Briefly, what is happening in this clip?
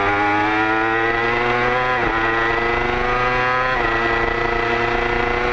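Motorcycle engine ridden hard on track, heard from on board.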